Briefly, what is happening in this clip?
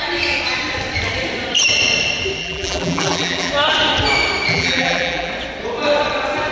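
A badminton doubles rally in a large hall: rackets striking the shuttlecock and footwork on the court.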